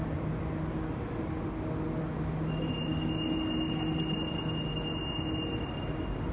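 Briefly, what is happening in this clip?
Alstom NS-16 metro train standing at the platform with its doors open, a steady low hum.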